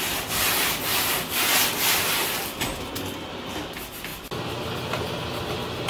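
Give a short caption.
Hand-held cloth rubbing over a painted wall in repeated wiping strokes.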